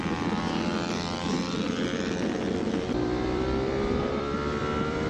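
Sport motorcycle with an aftermarket full exhaust running under way. The engine note holds steady, drops a little past halfway as it shifts up, then climbs slowly as the bike pulls again.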